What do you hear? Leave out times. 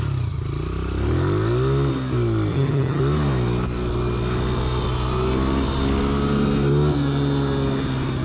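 Small dirt bike's engine revving up and down repeatedly through a circle wheelie.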